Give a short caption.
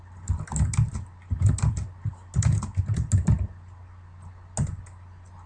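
Typing on a computer keyboard: irregular runs of quick keystrokes with short pauses between them, over a steady low hum.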